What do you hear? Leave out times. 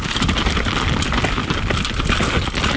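Specialized Enduro Evo mountain bike descending a dry, rocky dirt downhill trail, heard on a GoPro: continuous tyre rumble over dirt and stones, with the bike rattling and wind on the microphone.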